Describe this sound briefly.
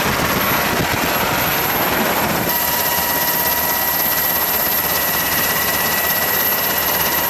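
Jet aircraft noise: a steady rushing hiss with a thin high whine.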